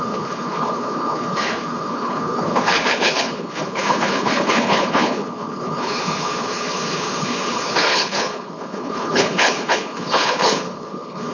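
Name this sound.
power drill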